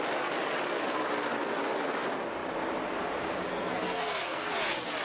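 NASCAR Cup stock cars' V8 engines running flat out as a pack of cars races by, a dense blend of several engines. About four seconds in, the pitch falls as cars pass close to the microphone.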